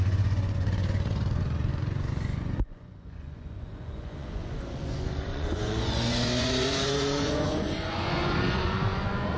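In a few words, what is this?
car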